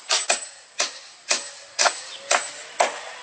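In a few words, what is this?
hammer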